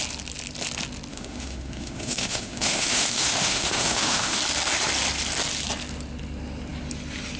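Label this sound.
bubble wrap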